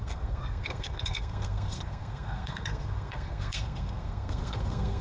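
Light metallic clicks and clinks from hand work on the engine's accessory drive belt and pulleys: a quick cluster of clicks a little past a second in, then a few single clicks, over a low steady hum.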